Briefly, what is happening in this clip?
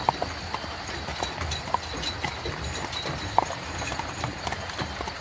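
Horse-drawn carriage on the move: a horse's hooves clip-clopping in an uneven run of sharp clops over a steady low rumble of the wheels.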